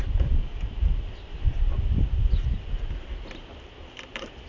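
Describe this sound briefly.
Scattered light plastic clicks and knocks as an engine cover is worked down into a car's engine bay, over a steady high insect drone.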